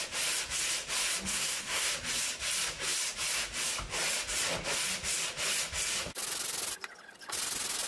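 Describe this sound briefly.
Hand sanding block with sandpaper rubbing down dried body filler on a classic Mini's steel door panel.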